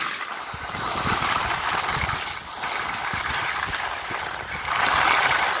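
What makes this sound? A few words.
snow sliding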